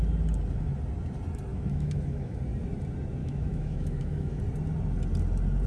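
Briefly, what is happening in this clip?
Airport shuttle driving.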